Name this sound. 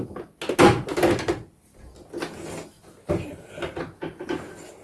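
embroidery machine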